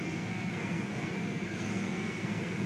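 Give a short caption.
Car wash brushes scrubbing a car: a steady mechanical wash of noise with a faint high whine held throughout.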